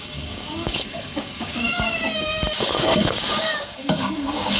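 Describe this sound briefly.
Metal ladle stirring and scraping khichdi in an aluminium pot over a wood fire, with repeated clinks of ladle against the pot and a steady sizzle of the cooking food.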